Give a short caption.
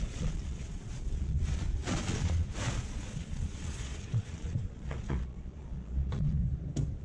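Scattered knocks and clatter over a steady low rumble of wind on the microphone.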